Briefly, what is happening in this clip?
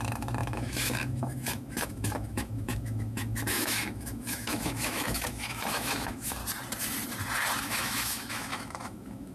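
Origami paper rustling and crinkling in the hands as it is folded and creased, in short, soft, irregular scrapes and crackles.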